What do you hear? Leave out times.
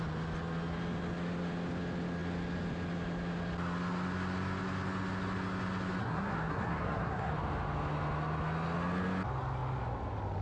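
Snowmobile engine running steadily under the riders at travelling speed.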